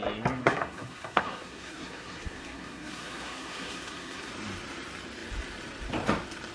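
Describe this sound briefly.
Kitchen sounds.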